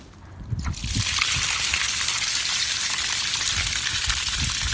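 Garden hose spray nozzle switched on about a second in, then a steady spray of water over a hand and a soil-caked iron buckle, rinsing the dirt off it.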